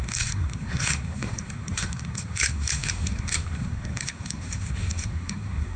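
Cheap 30mm plastic 3x3x3 picture cube being twisted by hand: irregular sharp plastic clicks as its layers are turned, over a low background hum.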